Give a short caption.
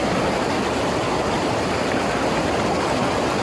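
Flowing river water rushing steadily, an even, unbroken noise with no pauses.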